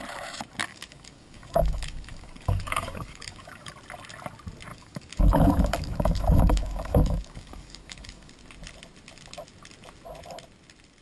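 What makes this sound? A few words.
water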